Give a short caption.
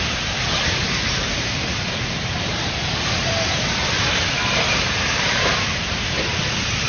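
Nitro RC truggies' small glow engines running at high revs around a dirt track, merging into a steady, loud hiss that carries through a large indoor hall.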